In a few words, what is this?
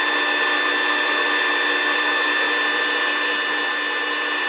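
table saw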